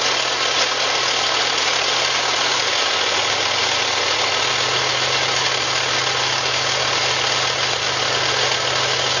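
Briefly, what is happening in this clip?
Milling machine running.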